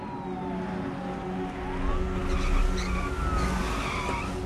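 Police car sirens wailing in slow glides, falling and then rising again, as police cars pull up. From about two seconds in, engines rumble and tyres squeal, over a low steady hum.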